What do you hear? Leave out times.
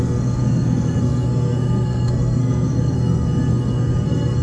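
Engine noise inside an airliner's cabin during climb-out after take-off: a loud, steady drone with a strong low hum and constant higher tones that do not change.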